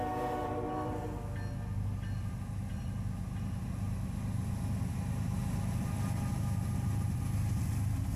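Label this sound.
freight train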